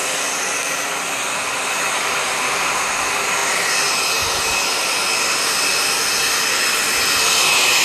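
Handheld electric hair dryer running, blowing air into a dog's fur: a steady hiss with a faint motor whine, a little louder near the end.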